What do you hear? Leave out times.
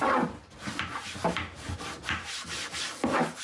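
A scrub sponge scouring the bottom and sides of an artificial-wood kitchen drawer in uneven back-and-forth strokes.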